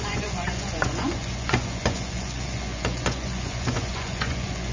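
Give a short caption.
Chopped shallots, curry leaves and ginger-garlic paste sizzling in coconut oil in a non-stick frying pan, with a steady hiss, while a wooden spatula stirs them, clicking and tapping against the pan.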